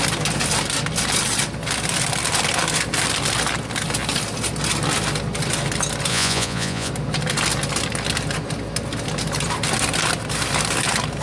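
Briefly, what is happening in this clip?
Aluminium foil being folded over and crimped shut by hand around a food packet: continuous, irregular crinkling and crackling.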